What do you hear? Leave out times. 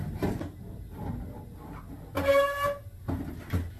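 Sheet-metal humidifier tank being worked out of its cabinet.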